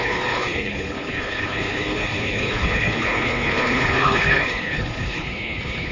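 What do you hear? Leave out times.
Small moped scooter engine running under way, its pitch climbing as the throttle opens and falling off again several times through the bends, over steady wind noise on the microphone.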